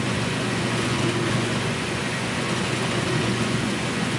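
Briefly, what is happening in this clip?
1963 Frigidaire Custom Imperial washer in its spin cycle: the tub spins at speed, driven by its Multi-Matic belt-drive transmission, making a steady mechanical whirring and rushing.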